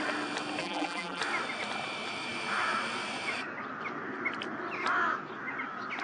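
Crows cawing: single harsh caws spaced a second or more apart, the loudest near the end, over steady background hiss.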